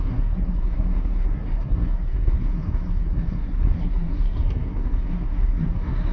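Steady road and engine noise heard inside the cabin of a moving Mitsubishi Xpander Cross cruising on a paved road, a dense low rumble with no sudden events.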